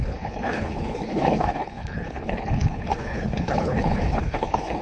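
Mountain bike (2018 Canyon Torque CF9 Pro) rolling along a dirt trail: a rumbling mix of tyre noise and wind buffeting the helmet-mounted microphone, with scattered clicks and rattles from the bike.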